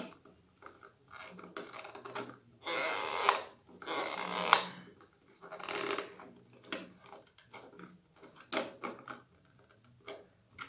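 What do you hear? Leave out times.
A brush-pen box being opened by hand.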